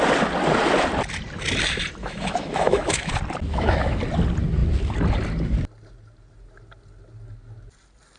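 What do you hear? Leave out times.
Water noise along a sailing dinghy's hull with wind on the microphone, in several short clips that cut abruptly from one to the next.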